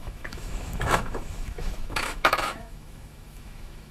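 Small plastic sewing clips clicking and clattering as they are handled and snapped onto folded knit fabric, with the fabric rustling. A few short bursts in the first three seconds, then it goes quiet.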